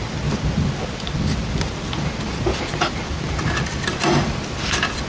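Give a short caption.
Small scattered clicks and taps of a hand handling circuit-board parts and wiring inside a metal amplifier chassis.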